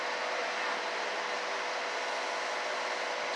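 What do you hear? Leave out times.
A small boat's engine running steadily while under way, a constant hum of fixed pitch over a rushing noise, heard from on board.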